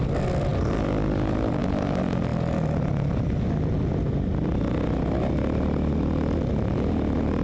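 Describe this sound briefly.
KTM 450 SMR supermoto's single-cylinder four-stroke engine, heard from the rider's helmet.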